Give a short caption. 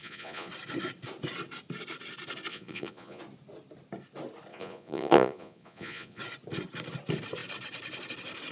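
Rag rubbing and scrubbing over a rough reclaimed wooden slab while wiping it down with mineral spirits.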